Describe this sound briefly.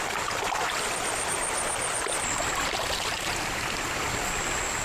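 A steady rushing noise like running water, broken by scattered knocks and clicks from cooking over a wood fire.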